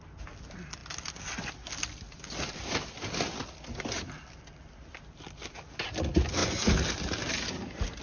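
Plastic trash bags rustling and crinkling as they are pulled and pushed aside by hand, growing louder near the end with a couple of dull thumps.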